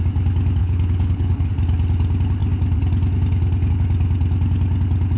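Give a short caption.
Cruiser motorcycle's air-cooled V-twin engine idling steadily, with a fine rapid pulse and no revving.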